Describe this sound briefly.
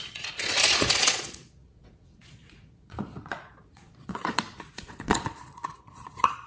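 Hard plastic toy containers being handled and opened.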